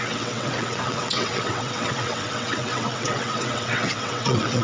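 Grated sweet potato pancakes frying in hot oil in a wok: a steady sizzle and hiss with occasional small pops and crackles.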